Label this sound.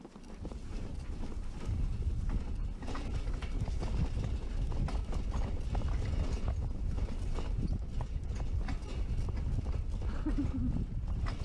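horse hooves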